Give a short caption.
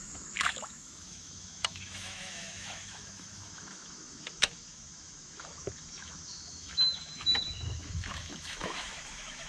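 Paddling and handling sounds from a plastic kayak on the water.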